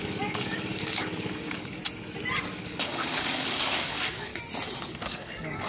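Fresh lemon leaves rustling and crackling as they are torn and crushed by hand into a plastic bucket. A sharp click comes just after the start, with fainter ticks about one and two seconds in.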